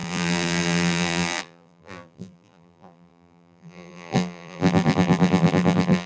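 Ryobi cordless drill driving screws. The motor whines steadily for about a second and a half, a few light clicks follow, then about five seconds in comes a second run of rapid, even pulsing, roughly a dozen beats a second, as a screw goes into a plastic bracket.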